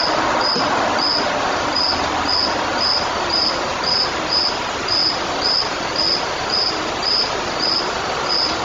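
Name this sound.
cricket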